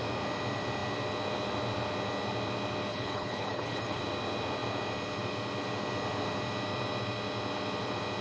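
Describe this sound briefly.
MD500E helicopter with its Rolls-Royce 250-C20B turbine engine and rotor running steadily at flight power, heard from inside the cockpit while hovering low: a constant high whine over a dense low rumble.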